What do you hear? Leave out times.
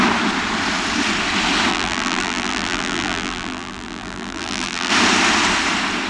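Small waves breaking and washing up a sandy beach.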